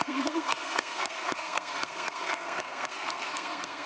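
Audience applauding: dense, steady clapping from many people in a large hall.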